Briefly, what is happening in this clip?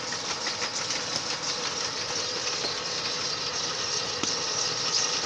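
Belt-driven clay mixing machine (pug mill) running steadily as wet clay is fed through it.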